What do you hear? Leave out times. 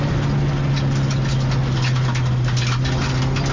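Proton Neo rally car's engine heard from inside the cabin while driving at speed on a special stage, its note holding steady and slowly falling in pitch.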